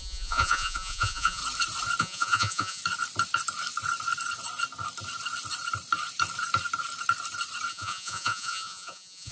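Wooden spatula stirring julienned ginger and garlic in oil in a hot nonstick frying pan: quick, irregular clicks and scrapes against the pan over a light sizzle, with a thin steady high note alongside. It starts about half a second in and stops near the end.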